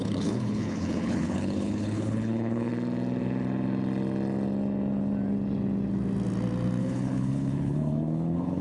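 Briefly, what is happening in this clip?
A car engine being revved.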